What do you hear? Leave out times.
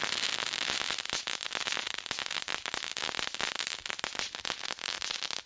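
A heap of small youth-class ground fountains burning together. A thin sparking sizzle from the lighting stick.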